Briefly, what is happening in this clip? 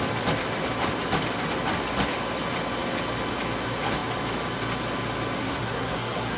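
Photocopier running with a dense, rapid mechanical clatter over a steady hum.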